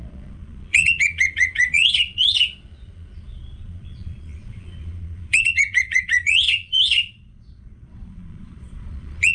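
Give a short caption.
Orange-headed thrush singing.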